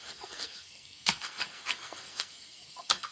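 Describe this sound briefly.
Irregular sharp knocks, clicks and scrapes of hands-on outdoor work, over a steady high-pitched insect drone.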